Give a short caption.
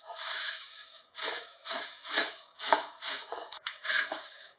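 Dry puffed rice being stirred and tossed in a nonstick pan with a silicone spatula.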